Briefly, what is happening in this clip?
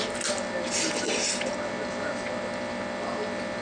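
A man eating spicy instant noodles.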